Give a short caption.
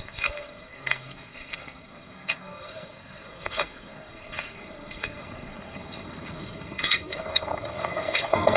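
Insects chirring steadily in a high, even band.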